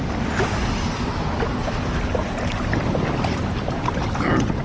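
Heavy rain falling, a steady rushing hiss with small scattered ticks and a low hum underneath.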